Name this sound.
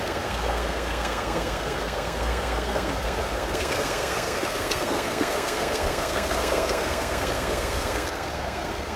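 stream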